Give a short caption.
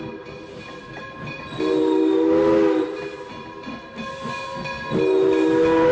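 Steam locomotive whistle blowing a chord of several notes in three blasts.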